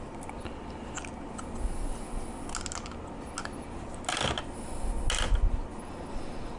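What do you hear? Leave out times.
Ingersoll CS lever padlock being taken apart by hand: scattered light metallic clicks and scrapes from the pick and the lock's parts.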